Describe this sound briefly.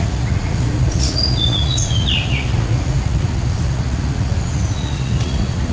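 Outdoor ambience.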